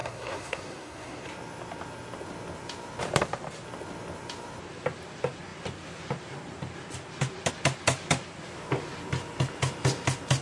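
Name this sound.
knife chopping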